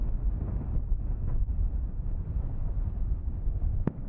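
Fireworks display heard from a distance: a continuous low rumble of shell bursts and their echoes, with wind buffeting the microphone, and one sharp crack about four seconds in.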